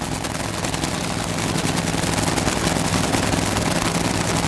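Two supercharged nitromethane Funny Car engines idling at the starting line, a fast popping crackle over a low rumble that grows gradually louder.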